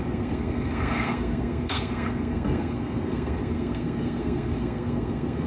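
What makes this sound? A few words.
kitchen equipment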